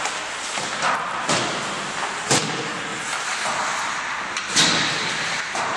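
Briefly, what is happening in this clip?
Ice hockey on a rink: sharp knocks of pucks and sticks.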